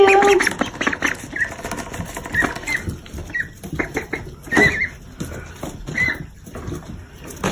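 Ducklings giving short high peeps scattered through, over soft pattering and clicking in wood shavings. A louder wavering call opens it.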